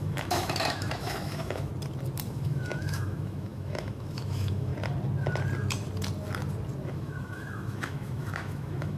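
Roasted clay being bitten and chewed close to the mic: a loud crack about half a second in, then scattered crisp crunching clicks.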